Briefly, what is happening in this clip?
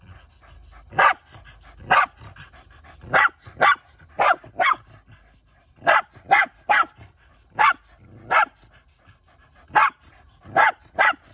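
A dog barking sharply and over and over, often two or three barks in quick succession, with a low growl at times between them. It is barking at another dog that is standing over a caught animal.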